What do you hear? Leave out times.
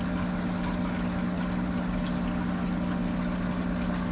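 Aquarium filter running: a steady trickle of water over a low, even hum.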